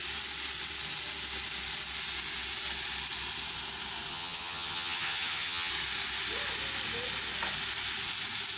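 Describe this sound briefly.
Flaked fish with tomatoes, onion and garlic sizzling in hot oil in a pan while being stirred with a wooden spatula.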